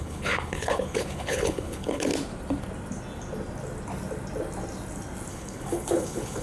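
Ginger-garlic paste frying in hot oil in a nonstick kadhai, stirred with a silicone spatula: a cluster of sharp crackles and spits from about half a second to two seconds in, quieter frying after, and a few more crackles around five and a half seconds in.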